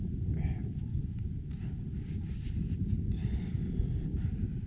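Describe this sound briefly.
Wind buffeting the microphone: a dense, unsteady low rumble, with faint brief higher sounds coming and going over it.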